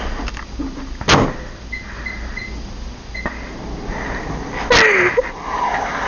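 A microwave oven's door shuts with a knock, then its keypad gives a quick run of short high beeps, with one more beep a moment later. Near the end comes a sudden loud sound whose pitch falls.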